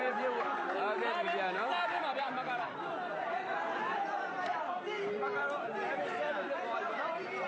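Crowd of spectators chattering: many voices talking over one another at once, at a steady level.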